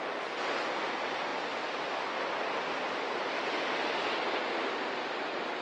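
Ocean surf washing onto the shore: a steady rushing noise that swells slightly about half a second in and eases near the end.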